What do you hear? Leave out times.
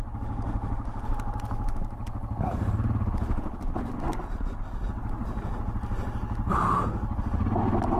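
Yamaha XT600E's single-cylinder four-stroke engine idling steadily while the bike stands stopped on a loose, rocky climb. A few short knocks and scrapes break in now and then.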